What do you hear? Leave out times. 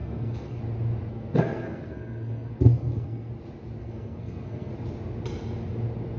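Steady mechanical hum of a cold room's ceiling refrigeration unit.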